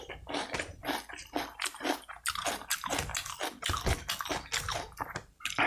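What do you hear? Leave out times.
Close-up chewing of a mouthful of fatty pork belly and rice: a fast, irregular run of wet smacking clicks.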